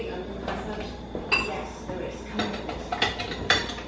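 Several light clinks of kitchenware in the kitchen, each short and ringing briefly, coming in the second half over a low steady hum.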